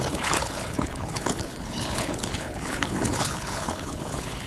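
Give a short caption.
Freeline skate wheels rolling over rough asphalt: a steady gritty rumble broken by frequent small clicks and scuffs as the skates turn and pivot.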